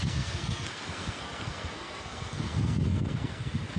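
Wind buffeting the phone's microphone in irregular low gusts, strongest near the start and again about three seconds in, over a steady faint hiss.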